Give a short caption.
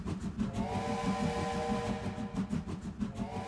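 Steam locomotive chuffing in a fast, even rhythm.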